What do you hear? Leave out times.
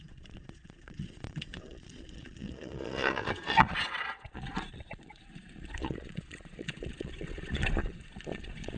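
Underwater sound picked up by a diver's camera.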